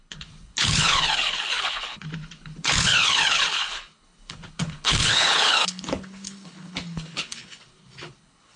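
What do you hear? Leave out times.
A small corded handheld rotary power tool run in about eight short bursts, each spinning up and winding down with a falling whine.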